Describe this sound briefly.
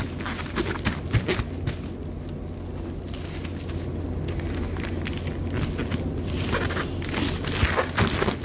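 Plastic postage bags crinkling and rustling as books are wrapped in them by hand.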